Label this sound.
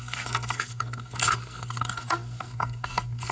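handling noise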